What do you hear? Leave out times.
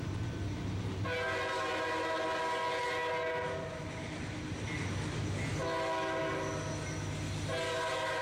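Approaching CSX diesel freight train sounding a multi-chime air horn in four long blasts over the steady drone of its locomotives. Between the third and fourth blasts a bell rings at an even beat.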